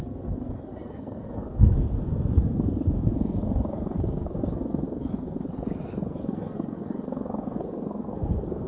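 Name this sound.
helicopter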